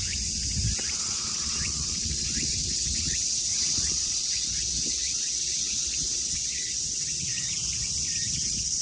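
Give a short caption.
Steady, shrill buzzing of insects in the trees, with wind rumbling on the microphone.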